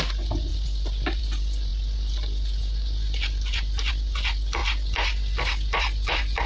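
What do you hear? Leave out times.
Stainless saucepan of broth boiling on an electric stove, bubbling and popping.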